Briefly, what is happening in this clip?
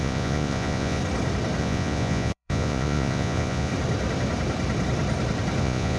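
Ship's diesel engine droning steadily.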